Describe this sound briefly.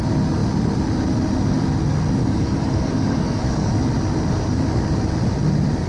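Steady low rumble of a Cessna Citation Excel jet's cockpit on final approach, with a faint steady hum.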